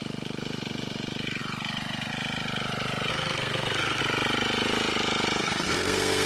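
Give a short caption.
Honda four-stroke brushcutter engine driving a pole pruner attachment. It idles.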